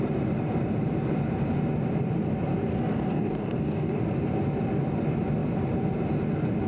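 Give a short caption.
Steady in-flight cabin noise of a Boeing 747-400: a constant low rush of engines and airflow heard from a window seat.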